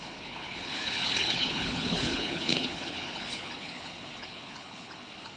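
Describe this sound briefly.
A motor vehicle passing.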